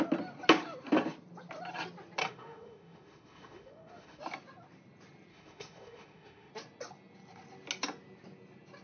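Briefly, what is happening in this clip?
Scattered clicks, metal clinks and wooden knocks of hand tools and boards being handled on a wooden workbench.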